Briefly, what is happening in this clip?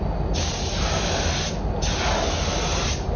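SATA Jet 5000 RP spray gun hissing as it lays on clearcoat in passes.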